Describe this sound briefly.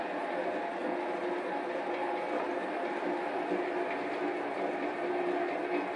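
Metal lathe running on carriage power feed as a between-centres boring bar cuts through the bore of a block clamped to the carriage.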